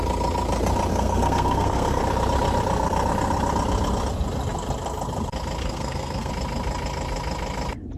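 Citroën Jumper camper van's diesel engine idling steadily. Near the end the sound cuts off suddenly, leaving a fainter low rumble.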